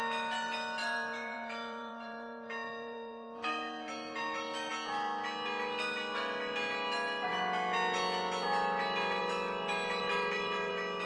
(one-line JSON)
{"title": "Lieu-dit Les Pres Du Roy, Le Quesnoy, France - Le Quesnoy - Carillon", "date": "2020-06-14 10:00:00", "description": "Le Quesnoy - Carillon\nMaître carillonneur : Mr Charles Dairay", "latitude": "50.25", "longitude": "3.64", "altitude": "132", "timezone": "Europe/Paris"}